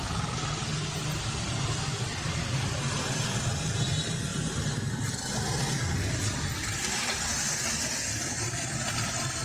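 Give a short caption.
Motorbike engines running close by in street traffic.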